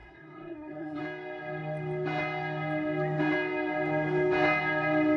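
Church bells ringing, with a new strike about once a second, each ringing on into the next, and the sound slowly swelling. It opens on the fading tail of a deep boom.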